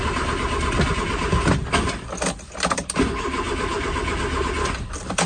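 Nissan S-Cargo's starter motor cranking the engine, which turns over but does not catch. There are two spells of cranking with a short break about two and a half seconds in. The engine is not getting fuel, which the owner puts down to a failed fuel pump.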